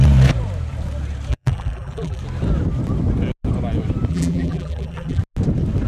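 Suzuki Samurai off-road truck's engine running at low revs as it crawls down a steep rocky slope, louder for the first half-second. Onlookers' voices and wind on the microphone are mixed in. The whole sound cuts out for a split second about every two seconds.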